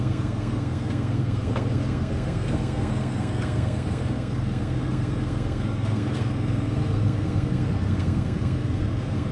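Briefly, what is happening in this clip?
Steady low mechanical hum that does not change, with a few faint light clinks of steel tableware.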